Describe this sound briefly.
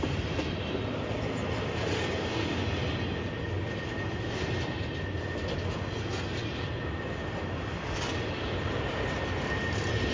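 Model freight cars rolling past on the layout's track: a steady rumble with clickety-clack from the wheels.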